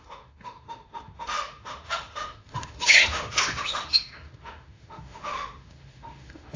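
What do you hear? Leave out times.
Short animal calls repeating through the clip, clucking-like.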